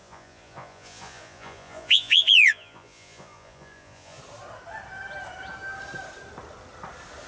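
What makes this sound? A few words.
bulbul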